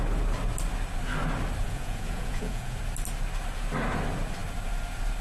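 Computer mouse clicking a few times, twice as a quick double click, over a low steady hum.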